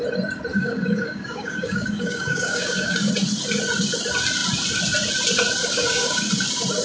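Commercial gas wok burner running under a wok of hot oil and sauce, with a steady sizzling hiss that grows louder from about two and a half seconds in.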